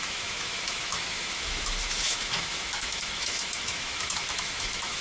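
Typing on a computer keyboard: faint, irregular key clicks as a short name is typed in.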